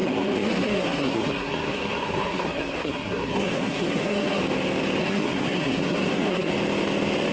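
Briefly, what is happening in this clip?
Harley-Davidson Road King Special's V-twin, fitted with Vance & Hines slip-on mufflers, running under way.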